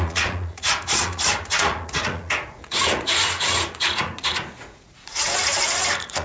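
Screws being driven back into a dryer's front frame with a power screwdriver. The motor runs in short spurts with clicks, then makes a steady whir of about a second near the end.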